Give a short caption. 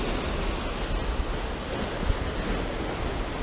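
Ocean waves breaking and washing over a rock wall of boulders, a continuous rushing surf.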